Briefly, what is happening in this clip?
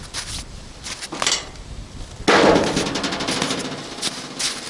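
A snowmobile's front hood being handled and shut.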